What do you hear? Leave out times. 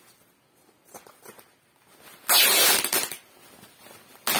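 A jacket's fabric being ripped by hand.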